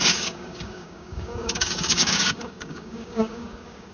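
Disturbed honeybees buzzing in a steady hum around an opened hive, with two short noisy handling sounds, one at the start and one about two seconds in.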